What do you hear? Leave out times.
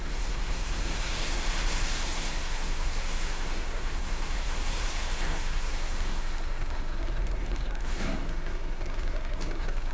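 Light dump truck's engine running steadily while its hydraulic hoist works the tipper bed.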